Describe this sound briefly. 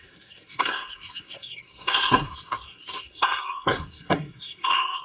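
Steel mason's trowel tapping and striking fired clay bricks as they are laid in mortar.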